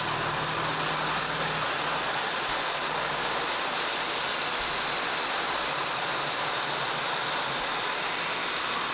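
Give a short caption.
Mist coolant spraying with a steady hiss over a running DoAll milling machine, its cutter taking a cut in a steel drill-rod lock part.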